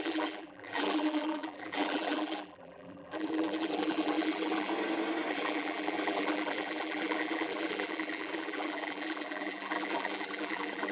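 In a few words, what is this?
wood lathe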